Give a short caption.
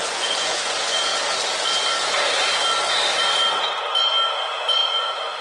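Model steam locomotive's sound system.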